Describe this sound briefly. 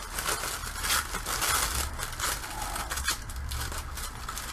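Thin tissue sewing-pattern paper rustling and tearing as it is pulled apart by hand.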